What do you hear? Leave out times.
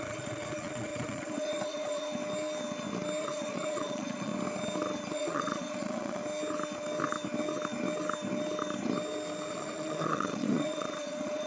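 Electric hand mixer running at its highest speed: a steady motor whine with the beaters churning through eggs and sugar in a metal bowl. The batter is being whipped until it is thick, pale and holds a trail.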